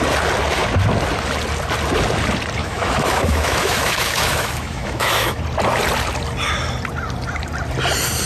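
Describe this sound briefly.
Lake water splashing and lapping around a swimmer.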